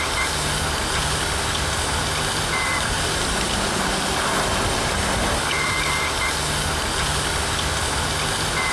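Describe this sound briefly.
Narrow-gauge steam locomotives standing under steam: a steady hiss of steam over a low, even hum.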